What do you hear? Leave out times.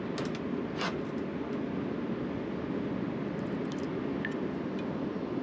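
Steady rush of ocean surf, even and unbroken.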